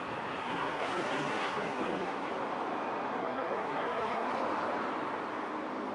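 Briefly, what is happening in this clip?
Road traffic passing close by, vehicles going by one after another in rising and fading swells.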